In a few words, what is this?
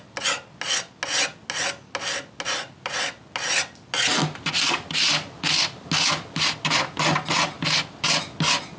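hand scraper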